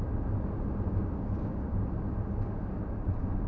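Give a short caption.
Steady engine and road noise inside a moving vehicle's cab at cruising speed.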